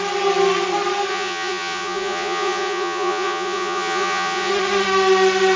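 Multirotor drone's propellers whining steadily in flight, a stack of held tones with a slight dip in pitch about a second in.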